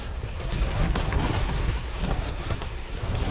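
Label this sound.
wind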